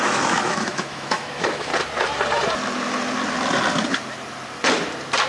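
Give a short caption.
Skateboard rolling on rough pavement: a steady rumble broken by several sharp clacks.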